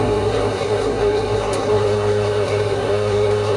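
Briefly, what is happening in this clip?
Small electric shop air compressor running steadily.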